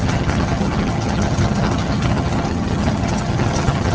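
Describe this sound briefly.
A fishing boat's engine running steadily, with a constant hiss over it.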